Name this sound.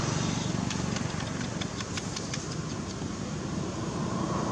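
engine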